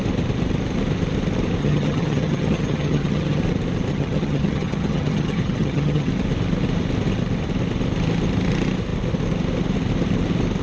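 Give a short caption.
Racing kart engines idling steadily.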